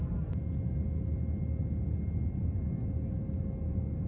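Airliner jet engines heard inside the passenger cabin during takeoff: a loud, steady low rumble with a thin steady whine on top. There is a single faint click about half a second in.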